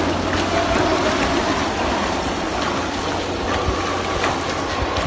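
Steady splashing and churning water from a swimmer's front-crawl strokes in a swimming pool.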